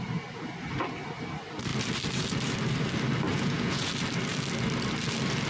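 Mushrooms and ginger sizzling and crackling in a frying pan, the sizzle starting suddenly about one and a half seconds in over a steady low hum. There are a couple of light clicks, about half a second in and again past the middle.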